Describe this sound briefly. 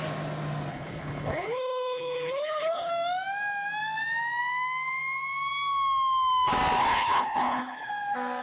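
A fire truck's engine running as it pulls out.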